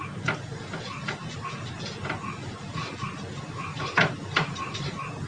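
Flat paintbrush dabbing and scrubbing in a plastic watercolour palette, picking up paint from the pans: faint, irregular light taps and clicks, with two slightly louder ones about four seconds in.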